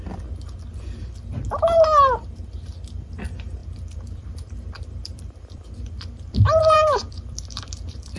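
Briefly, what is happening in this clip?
Young kitten mewing repeatedly.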